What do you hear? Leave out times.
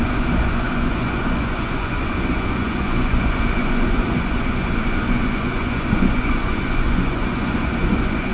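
Inside a Stadler Variobahn light-rail tram under way: the running rumble of wheels on rail and a steady high whine. It grows gradually louder as the tram runs into and through a tunnel.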